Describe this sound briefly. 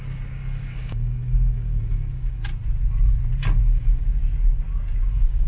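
Car interior noise while driving: a steady low engine and road rumble heard from inside the cabin, with a couple of faint clicks.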